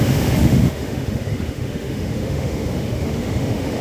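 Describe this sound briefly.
Heavy storm surf from a cyclone-driven sea breaking and washing over foam, with strong wind buffeting the microphone.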